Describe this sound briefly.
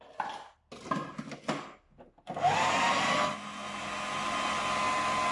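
Plastic clicking and clattering as the food processor's lid and feed-tube pusher are fitted.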